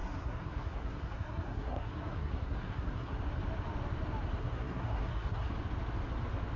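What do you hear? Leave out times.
Motorcycle engine running at low speed in dense traffic, with other motorbikes and trucks around.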